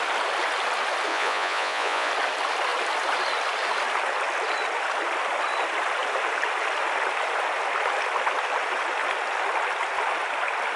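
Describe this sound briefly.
River water running steadily: an even, unbroken rush of flowing water.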